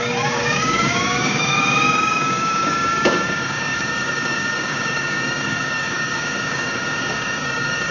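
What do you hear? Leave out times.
Clicks and knocks as the food processor's lid is fitted and locked.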